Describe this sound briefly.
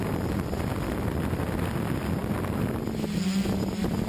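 DJI F550 hexacopter's six brushless motors and propellers humming steadily in flight.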